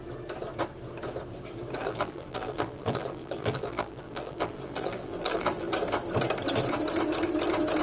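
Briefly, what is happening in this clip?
Household electric sewing machine sewing an overlock stitch through fabric with an overlock foot.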